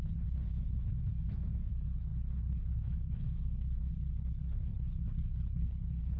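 Passenger ferry's engines running with a steady low rumble, heard from the open deck, with a fainter hiss of water rushing along the hull.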